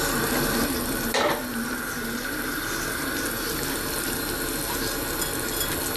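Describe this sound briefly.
A stainless steel pot of soup bubbling at a full boil on the stove, making a steady bubbling hiss.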